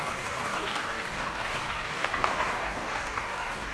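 Hands clapping: a steady, dense run of applause.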